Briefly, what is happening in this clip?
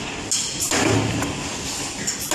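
SURE SR-QJG automatic hose cutting machine cutting white hose to length.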